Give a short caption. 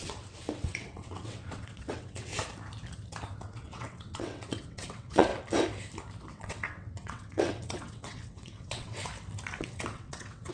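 A small dog eating soft homemade stew from a ceramic bowl.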